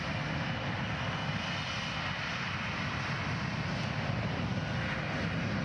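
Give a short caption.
Bombardier CRJ1000 regional jet's two rear-mounted General Electric CF34 turbofans spooling up for takeoff.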